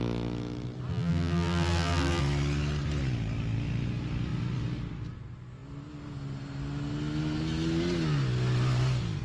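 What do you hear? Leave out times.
Small youth racing ATV engines running hard.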